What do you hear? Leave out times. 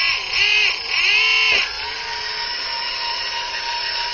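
1/14 Liebherr RC hydraulic excavator's pump and valves whining, the pitch rising and bending in spells as the boom, bucket and swing move, with a quieter steady hum between movements.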